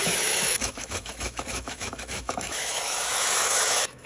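Raw chicken pieces sizzling in hot oil in an Instant Pot's stainless inner pot on sauté, with a run of clicks and knocks as the pieces drop in and settle. The sizzle cuts off suddenly near the end.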